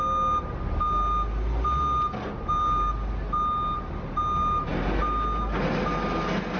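Forklift backup alarm beeping steadily, a little more than one beep a second, over the low rumble of the forklift's propane engine working.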